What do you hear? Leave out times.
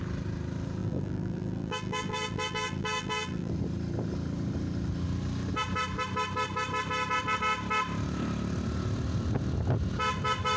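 Motorcycle running steadily along a road, with engine, tyre and wind noise.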